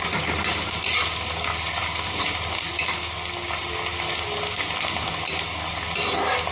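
Chopped onions and green chilies sizzling in hot mustard oil in a kadhai, stirred with a metal ladle that scrapes and taps against the pan at irregular moments.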